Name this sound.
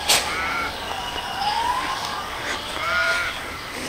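animal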